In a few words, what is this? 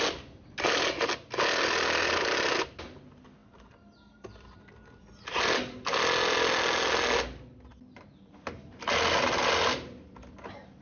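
impact wrench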